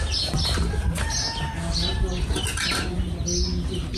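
Birds chirping outdoors: short high calls, several a second, over a low steady rumble, with a brief flurry of sharper sounds about three seconds in.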